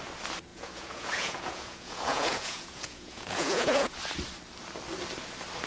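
Nylon down puffer jacket rustling as it is pulled on, and its zipper zipped up, with the two loudest rasps about two and three and a half seconds in.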